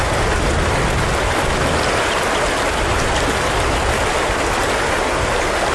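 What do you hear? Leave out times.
Shallow, stony river running over rocks in a steady rush of water.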